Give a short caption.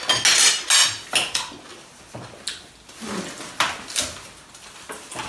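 Eating at close range: irregular crunching bites of crackers and chewing, mixed with cutlery clicking on plates.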